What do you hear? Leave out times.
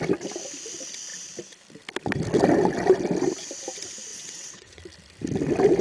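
Scuba diver breathing through a regulator, picked up by an underwater camera close by.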